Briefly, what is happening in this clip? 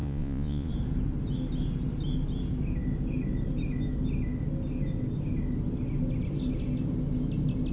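Outdoor ambience.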